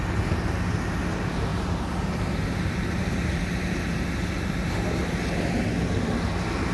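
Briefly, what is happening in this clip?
Fire engine's diesel running steadily to drive its water pump for the hoses.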